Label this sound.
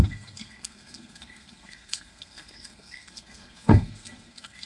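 throwing knife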